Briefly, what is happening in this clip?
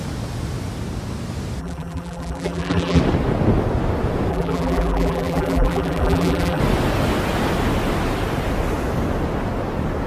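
Surf breaking and washing over a rocky shore, a steady rush of sea noise.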